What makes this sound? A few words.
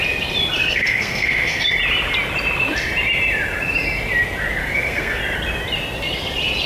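bird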